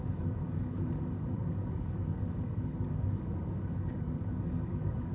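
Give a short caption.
Steady low rumble inside the cabin of a Boeing 737 MAX 8 airliner during pushback from the gate: the hum of the aircraft's air and power systems with the engines at low power.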